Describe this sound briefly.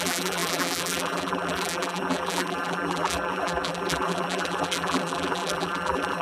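Steady rush of water.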